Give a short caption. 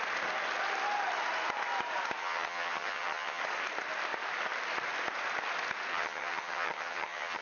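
Theatre audience applauding steadily and at length.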